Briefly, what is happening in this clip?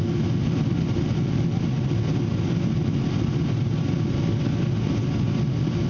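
Steady cabin drone of a Boeing 777-300ER in flight, heard from inside the cabin: GE90 engine and airflow noise, a constant low rumble with a faint steady hum.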